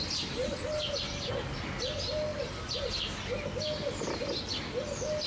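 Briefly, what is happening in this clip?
Bird chorus: many small birds calling in short, high chirps that drop in pitch.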